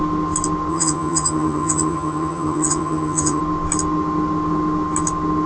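Computer mouse clicks placing the points of a polygon on screen: about eight short, sharp clicks at uneven intervals, most heard as a quick press-and-release pair. A faint steady hum runs underneath.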